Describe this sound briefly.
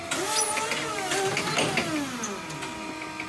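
Steady motor hum.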